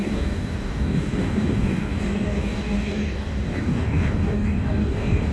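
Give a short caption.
Double-stack intermodal freight train's well cars rolling past close by: a steady, loud rumble of steel wheels on rail, with occasional sharp clacks over the rail joints.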